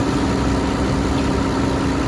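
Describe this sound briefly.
Mercedes-Maybach S-Class twin-turbocharged 6.0-litre V12 petrol engine idling steadily with an even hum, heard up close in the open engine bay.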